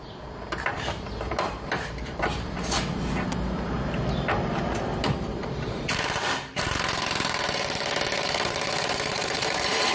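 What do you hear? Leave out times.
Impact wrench hammering on a lower control arm bolt to break it loose.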